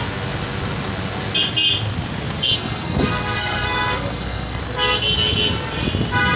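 Road traffic with vehicle horns honking again and again, several short toots and one held for about a second about three seconds in, over a steady low rumble of engines.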